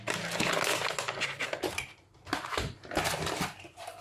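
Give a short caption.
Parcel packaging being torn open and unwrapped by hand: irregular crinkling and crackling of plastic and tape.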